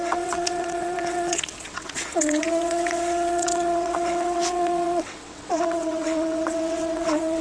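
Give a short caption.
Rough collie puppy, 18 days old, whining.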